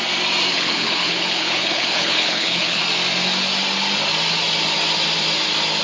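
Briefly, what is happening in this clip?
Mariner 2hp two-stroke outboard running in a test tank, freshly rebuilt with a new crankshaft and bearings, its propeller churning the water.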